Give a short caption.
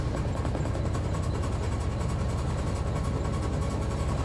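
Detroit Diesel Series 60 diesel engine of an MCI D4000 coach running while the bus is under way, heard from inside the passenger cabin.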